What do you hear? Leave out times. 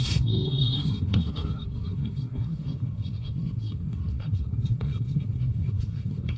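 Chalk writing on a chalkboard: short scratching strokes of the chalk over a steady low hum.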